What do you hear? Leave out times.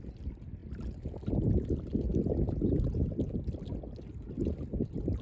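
Wind buffeting a smartphone microphone.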